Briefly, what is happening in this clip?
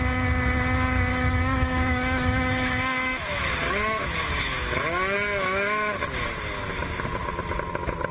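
Race boat's outboard engine running hard at a steady high pitch.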